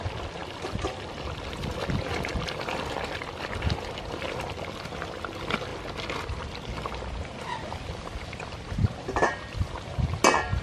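Chicken curry bubbling in a large metal pot while a wooden ladle stirs through it, sloshing the thick liquid. A few sharper knocks and scrapes about nine seconds in are the loudest part.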